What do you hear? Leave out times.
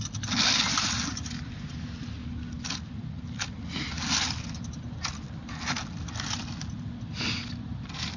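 Dry leaves and pine needles crunching and scraping in short, irregular bursts as a small XMOD RC truck crawls through them.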